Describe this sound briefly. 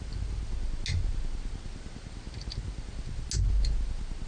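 Metal tools and parts being handled on a lathe's tool post.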